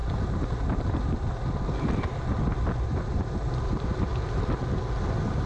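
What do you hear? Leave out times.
Wind rushing over the microphone of a camera on a moving bicycle, with tyres rolling on asphalt: a steady, loud, even noise with a faint steady whine.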